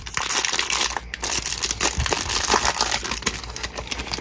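Foil wrapper of a Topps Update baseball card pack being torn open and crinkled by hand, the crackling dying down near the end.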